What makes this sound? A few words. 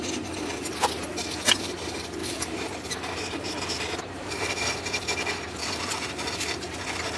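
wood rasp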